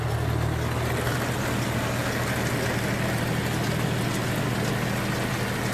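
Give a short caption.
John Deere 5045D tractor's three-cylinder diesel engine running steadily, driving a tractor-drawn straw baler whose pickup and chain-driven mechanism work close by, with a few sharp clicks.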